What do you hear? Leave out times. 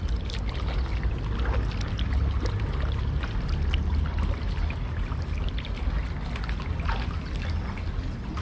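Water splashing and trickling against a kayak's hull as it is paddled, over a steady low rumble.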